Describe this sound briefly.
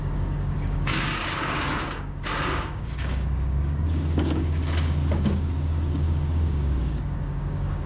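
Heavy diesel engine idling steadily.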